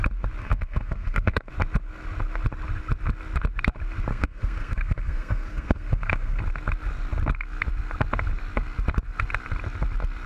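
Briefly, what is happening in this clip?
Dirt bike engine running steadily under way, heard from a helmet-mounted camera, with wind buffeting and crackling on the microphone throughout.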